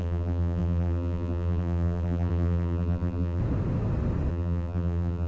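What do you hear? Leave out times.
Jet airliner's engines at takeoff thrust, heard from inside the cabin as a loud, steady, low noise through the takeoff roll and lift-off.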